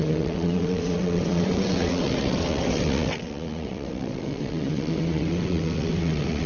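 A motor vehicle engine running steadily with a low, even hum; after a short knock about three seconds in, its note is lower and a little quieter.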